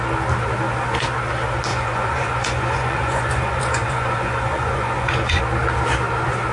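Paper stickers being handled and pressed onto a journal page: a few small clicks and taps, the loudest with a soft thump about five and a half seconds in, over a steady low hum.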